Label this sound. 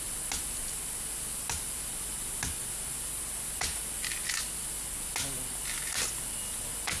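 chopping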